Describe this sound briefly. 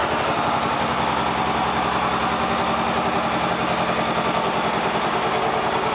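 Suzuki Boulevard C109R's 1783 cc V-twin idling steadily, having just been started.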